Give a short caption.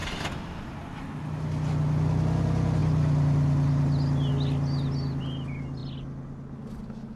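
A car drives past.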